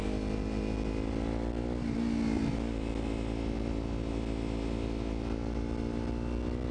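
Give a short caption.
Kawasaki motorcycle engine heard from the rider's position while riding.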